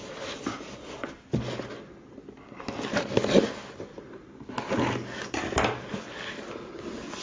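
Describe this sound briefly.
Taped cardboard parcel being handled and opened by hand: irregular scraping, rustling and tapping of cardboard and packing tape, with a few sharp knocks.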